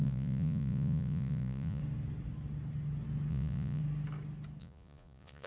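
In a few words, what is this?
motor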